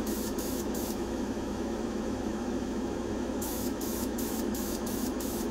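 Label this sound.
spray can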